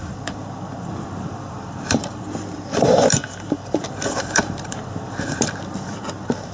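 Light handling noises: a few sharp clicks and knocks, with a brief louder rustle about two and a half seconds in.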